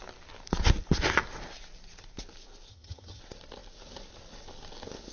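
Reformed gym chalk being crushed and crumbled between bare hands. There are a few loud crunches about a second in, then softer crackling as the crumbs and powder sift through the fingers.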